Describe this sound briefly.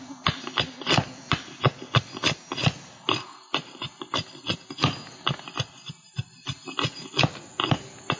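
Small hatchet hewing along the edge of an upright split wooden stave, shaving it to shape.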